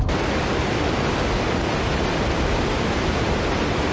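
Steady rush of water from a mountain stream in a rocky gorge, an even hiss-like noise that starts abruptly a moment in and holds without change.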